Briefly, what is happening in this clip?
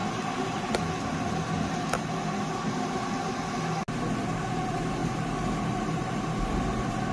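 Electric coffee roaster running after the roast has finished: a steady motor-and-fan hum with two held tones over a hiss.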